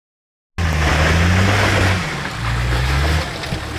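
Nissan Patrol 4x4's engine pulling under load as it crawls over a rock pile, starting abruptly under a second in; its pitch rises a little about halfway through and drops back near the end. A loud rushing hiss lies over it, strongest in the first half.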